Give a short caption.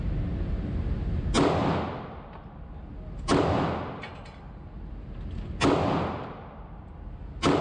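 Slow, deliberate aimed fire from a Glock 19X 9mm pistol.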